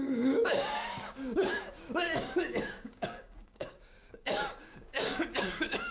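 A person's voice making wordless sounds that waver in pitch, then coughing in short bursts near the end.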